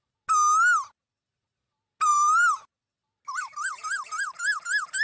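Asian koel calling: two single whistled notes, each held and then swooping up and down, followed by a quick run of about seven shorter notes, about four a second.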